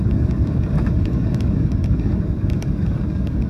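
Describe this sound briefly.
Cabin noise of a Boeing 737 on final approach and landing: a steady low rumble of engines and airflow.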